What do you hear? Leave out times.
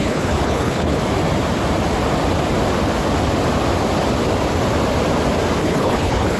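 Mountain river rushing over and between large granite boulders in rapids.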